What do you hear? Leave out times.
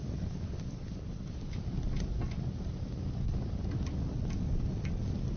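Wood fire burning: a steady low rush with irregular crackles and occasional sharper pops.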